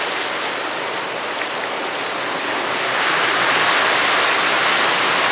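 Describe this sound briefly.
Sea surf breaking on the shore.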